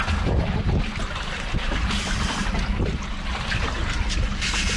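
Wind buffeting the microphone and water sloshing against a small boat's hull over a low steady hum, with several short knocks.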